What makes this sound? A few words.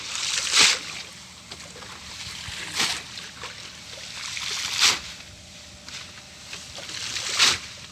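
water splashing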